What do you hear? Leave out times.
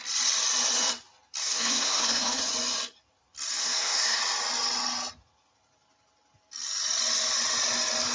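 Bowl gouge cutting into a wooden spindle spinning on a wood lathe.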